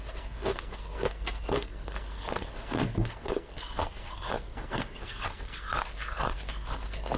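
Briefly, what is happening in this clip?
Crushed ice being bitten and chewed.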